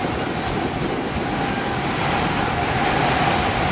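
Steady wind rushing over the camera microphone from a Ferris wheel gondola, with a faint steady hum underneath.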